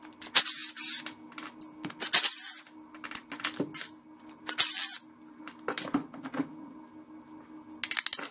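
Metal parts of a model jet turbine engine clinking, knocking and scraping in a series of short, loud bursts as they are handled and worked apart, with a cluster of quick taps near the end.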